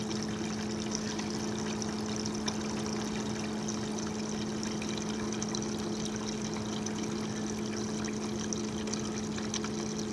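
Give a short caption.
Steady low electric hum with water trickling: the small pump and hoses circulating cooling water through a distillation condenser.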